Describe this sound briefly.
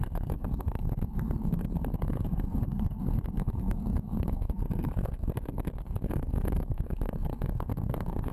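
Mountain bike riding over a gravel dirt trail, heard from a handlebar-mounted camera: a loud, steady low rumble of wind and vibration. Many small knocks and rattles from the rough surface run through it.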